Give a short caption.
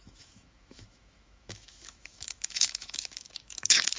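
Trading card pack wrappers being torn open and crinkled by hand, in several bouts of tearing and rustling separated by short pauses.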